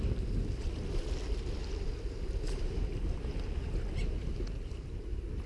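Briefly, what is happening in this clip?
Strong wind buffeting the microphone of a GoPro action camera mounted on a kayak: a loud, steady low rumble, with waves washing around the boat.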